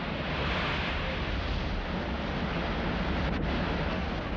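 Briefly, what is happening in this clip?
Sea water churning and rushing, heard as a steady, even noise.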